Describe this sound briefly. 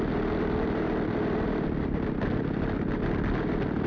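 Yak 54 RC model plane's gasoline engine running at low throttle, a steady drone with no clear revving, while the plane taxis on the ground.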